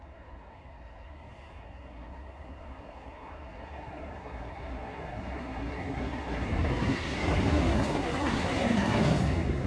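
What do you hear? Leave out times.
Freight train of bogie hopper wagons passing through at speed.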